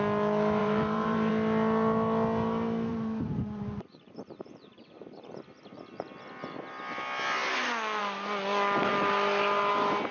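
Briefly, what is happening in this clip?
Fiat Seicento rally car engine revving hard under acceleration out of a bend.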